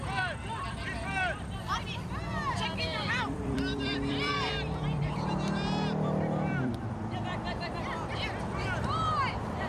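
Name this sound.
shouting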